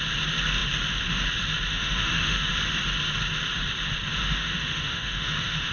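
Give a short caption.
Wind blast roaring over a helmet-mounted action camera while riding a Bajaj Pulsar RS200 motorcycle at road speed, with the bike's single-cylinder engine running underneath.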